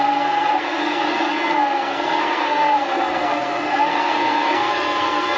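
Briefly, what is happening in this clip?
Small lathe motor running with a steady whine while a hand-held tool scrapes a spinning Delrin hammer head.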